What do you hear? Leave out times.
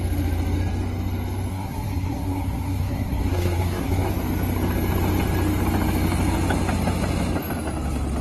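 Komatsu D85EX bulldozer's six-cylinder turbodiesel working under load: a deep rumble that swells and eases as the engine is revved up and down.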